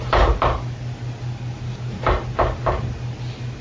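Clothes hangers clacking on the metal rail of a clothing rack as they are pushed along and set in place: a few sharp clacks at the start and three more in quick succession about two seconds in.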